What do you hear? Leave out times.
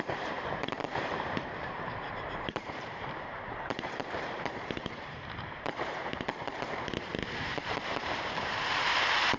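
Aerial fireworks going off in a rapid, irregular series of sharp bangs as shells launch from the ground and burst overhead.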